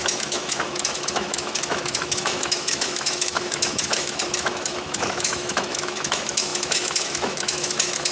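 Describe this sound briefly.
Crimped wire mesh machine running, pressing waves into a steel rod between its crimping rollers. It gives a steady hum under a continuous rattle of sharp metal clicks.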